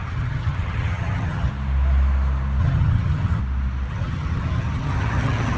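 A steady low engine hum, with a rushing hiss that swells about five seconds in.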